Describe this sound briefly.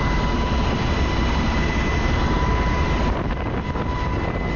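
UH-60 Black Hawk helicopter in flight heard from inside its cabin: loud, steady rotor and engine noise with a steady high-pitched whine over it.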